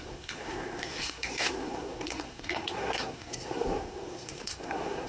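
Sublimation paper and heat-resistant tape being peeled off a freshly pressed ceramic mug: crinkling paper and tape tearing in scattered short crackles, with light knocks of the mug on a heat-resistant pad.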